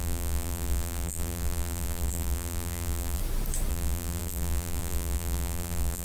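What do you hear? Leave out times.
Summer woodland ambience heard from inside a tent: a low steady rumble with sparse, sharp high-pitched ticks and clicks at irregular intervals, about eight of them.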